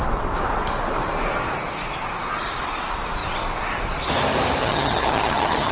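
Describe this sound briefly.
Outdoor woodland ambience.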